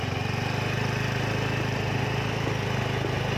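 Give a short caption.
Vehicle engine running steadily on the move.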